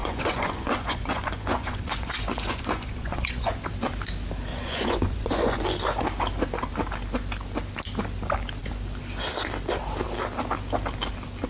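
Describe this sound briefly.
Close-up biting and chewing of grilled green peppers pulled off bamboo skewers: a run of short, wet crunches and clicks.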